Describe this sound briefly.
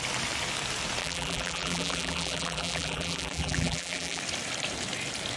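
Thick mutton curry bubbling and sizzling in an open pot over a fire, a steady fine crackling hiss.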